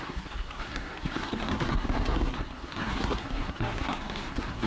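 Full-suspension mountain bike riding down a wet, muddy trail: tyres running through mud and debris, with many quick clicks and rattles from the bike over a steady low rumble.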